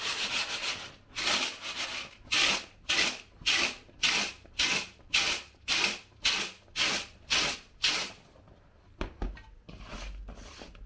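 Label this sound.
hands rubbing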